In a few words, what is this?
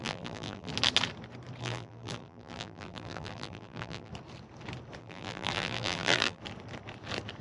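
plastic bag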